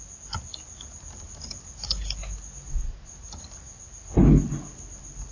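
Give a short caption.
Computer keyboard being typed on, in short irregular key clicks as a line of text is entered.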